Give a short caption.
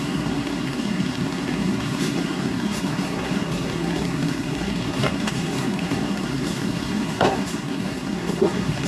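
A steady low mechanical hum from an appliance running in the kitchen. A few clicks and knocks of kitchen items sound over it.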